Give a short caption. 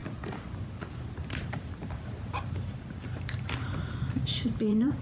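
Hands pressing and rubbing on a stamping platform to print a large crackle-pattern rubber stamp onto card, with a few soft clicks and taps.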